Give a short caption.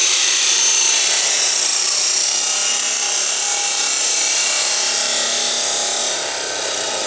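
Yamasu YMS-355-1 2400 W abrasive cut-off saw grinding through steel with its 355 mm cutting disc, a loud, harsh grind.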